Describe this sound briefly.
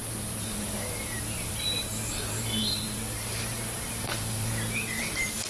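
Outdoor ambience: birds chirping now and then over a steady low hum.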